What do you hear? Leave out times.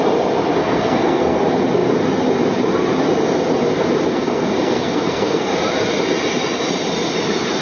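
Freight train of container wagons rolling past on the near track: a steady, loud rumble and rattle of steel wheels on the rails.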